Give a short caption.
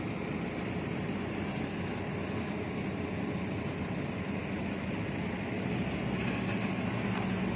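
Container truck's diesel engine running as the rig manoeuvres at low speed, with several short hisses of air from its air brakes.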